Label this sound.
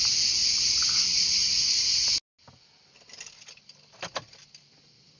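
cicadas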